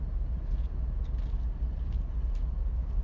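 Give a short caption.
GE ES44DC diesel-electric locomotive's GEVO-12 V12 diesel engine idling, a steady deep rumble.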